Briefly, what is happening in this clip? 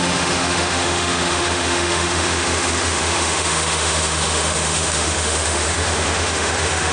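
THN/NKF diesel railcar set pulling away from a station stop. Its diesel engines idle.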